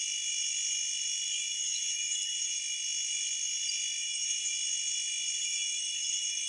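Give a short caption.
A steady, high-pitched shimmering drone of several held tones, with no low sound at all.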